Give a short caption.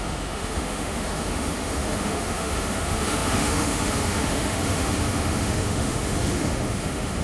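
Surf washing onto the beach.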